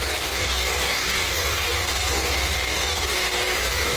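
Hammer drill boring an anchor hole into a concrete floor through the base plate of a car lift post. It runs as a loud, steady, rapid hammering.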